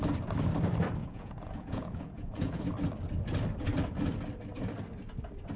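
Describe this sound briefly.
Kuba GL 1800 MAX tricycle riding along a bumpy dirt track: its drive running under heavy wind noise on the microphone, with knocks and rattles from the rough ground.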